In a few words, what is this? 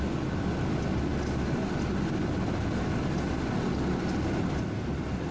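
reversing alarm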